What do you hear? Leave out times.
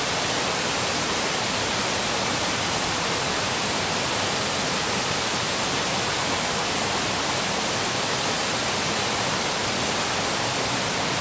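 Steady rushing of a rocky river: an even, unbroken hiss of flowing water.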